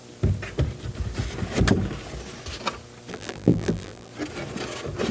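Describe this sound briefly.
A cardboard ceiling insert being fitted into a wooden scale model of a hall: irregular knocks, scrapes and rubbing of board against the wood frame.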